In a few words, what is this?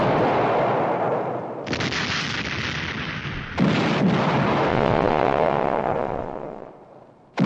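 explosion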